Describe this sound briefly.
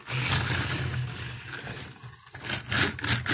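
A toy train engine pushed by hand along plastic toy track: its wheels roll and scrape with a low rumble.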